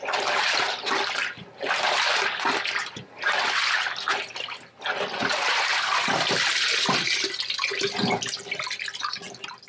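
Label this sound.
water splashing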